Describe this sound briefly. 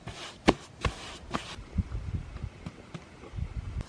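Hands working balls of bread dough on a floured board.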